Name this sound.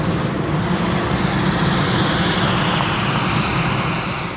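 goose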